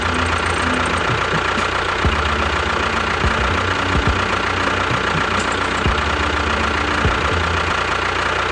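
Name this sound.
tractor engine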